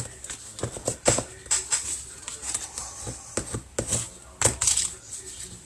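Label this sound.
bone folder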